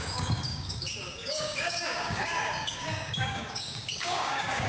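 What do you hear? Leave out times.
Basketball game play in a large gym: the ball bouncing repeatedly on the hardwood court, mixed with indistinct shouting from players, coaches and spectators.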